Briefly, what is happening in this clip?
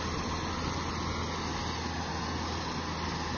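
Sonalika tractor with a mounted combine harvester working through standing crop: the tractor engine and harvesting machinery run as one steady drone with a strong low hum.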